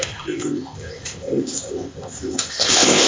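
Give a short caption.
Small toy cars rolling across rough concrete with a gritty rattle and clinking against other toy cars.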